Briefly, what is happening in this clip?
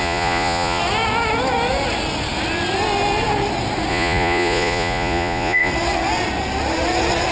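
Several 1/8-scale nitro RC buggies' small two-stroke glow engines whining, their pitch rising and falling as they rev and back off around the track.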